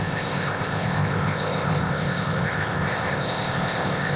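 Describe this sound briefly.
Bulleid 'West Country' Pacific steam locomotive, a three-cylinder engine, working under steam as it approaches, its exhaust beating unevenly and slowly growing louder.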